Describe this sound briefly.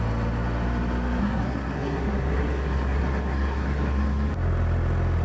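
Suzuki Hayabusa's inline-four engine and exhaust running under way, recorded on the bike. The note jumps abruptly in pitch several times and glides up and down in between as the throttle and speed change.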